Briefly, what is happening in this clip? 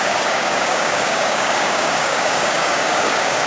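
River water rushing over a weir and through shallow rapids.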